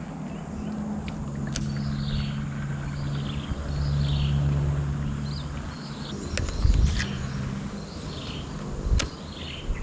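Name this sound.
bird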